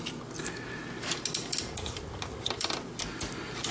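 Light, irregular clicks and taps of hard plastic as blasters are pegged onto the arms of a plastic transforming robot action figure.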